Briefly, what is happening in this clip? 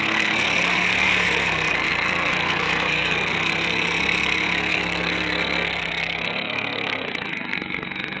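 Small quad bike (ATV) engine running loudly as it is ridden, its revs rising and falling again and again as the throttle is opened and eased.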